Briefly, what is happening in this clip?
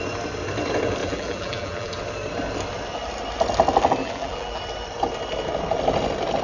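Electric hand mixer whipping softened butter in a glass bowl. The motor runs steadily.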